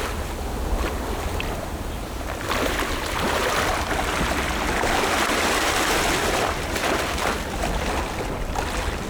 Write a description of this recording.
Sound of the waves, Small port, Pat tide dock, Zoom H6 +Rode NT4